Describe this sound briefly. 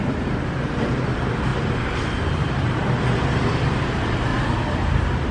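Steady rumble of a motor vehicle engine running, with traffic-like noise around it.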